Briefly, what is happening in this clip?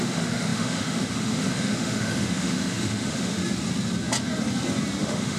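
Ferrari 250 GTO's three-litre V12 idling steadily.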